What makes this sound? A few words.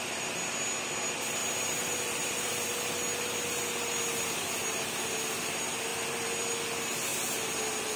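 spray gun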